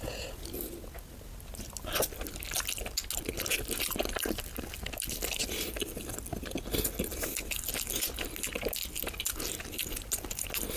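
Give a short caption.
Close-miked chewing and mouth sounds of a person eating roast chicken and biryani by hand: irregular clicks and smacks.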